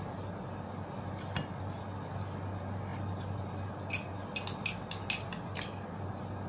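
Metal spoon stirring a drink in a ceramic mug, clinking quickly against the sides about eight times over two seconds, starting about four seconds in. A steady low hum runs underneath.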